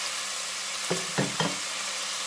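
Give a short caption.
Sliced vegetables frying in hot oil in a pan, a steady sizzle.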